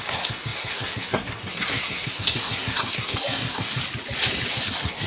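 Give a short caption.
Engine of an outrigger fishing boat idling with a fast, even low thudding, under wind and lapping water. A few sharp knocks stand out as the net rope is hauled over the side.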